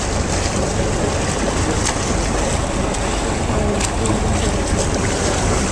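Steady rumble of a pilot boat's engine mixed with wind and sea noise. A short sharp click comes about every two seconds.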